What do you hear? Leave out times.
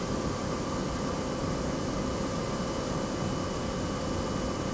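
Cessna 208B Grand Caravan's Pratt & Whitney PT6A turboprop engine and propeller running at steady power on approach, heard loud from inside the cabin: an even rushing noise with several steady whining tones over it.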